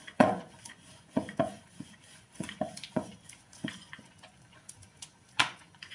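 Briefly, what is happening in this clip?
Wooden rolling pin on a wooden board as flatbread dough is rolled and patted out.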